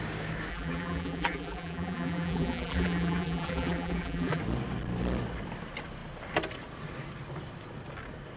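Mitsubishi L200 pickup's engine running inside the cab at low speed on a rough dirt track, its revs rising and falling. There are two sharp knocks, one early and one near the end, as the truck jolts over the ruts.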